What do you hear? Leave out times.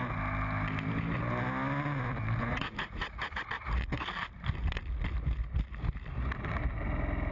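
Supermotard motorcycle engine running with rising and falling revs, turning into rough clattering and repeated knocks as the bike crashes off the track into the vegetation.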